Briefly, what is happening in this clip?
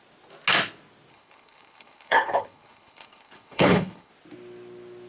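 Dial-timer microwave oven: a clack, a short clatter of a dish being set inside, and a loud thunk of the door shutting.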